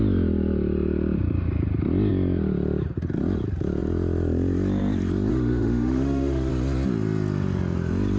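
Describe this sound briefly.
Honda CRF250R four-stroke single-cylinder dirt bike engine being ridden hard at racing pace, its pitch rising and falling again and again as the throttle is opened and chopped and the bike shifts through the gears.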